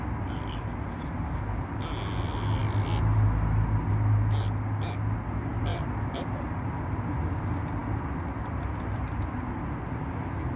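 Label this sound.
car engine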